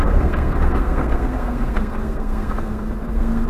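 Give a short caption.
Cabin noise of a Suzuki Jimny JB74 driving slowly over a rough gravel track: a steady low rumble of its 1.5-litre four-cylinder engine and tyres, with frequent knocks and rattles from the bumps.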